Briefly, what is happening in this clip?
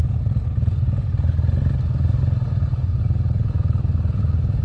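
ATV engine working through a mud hole.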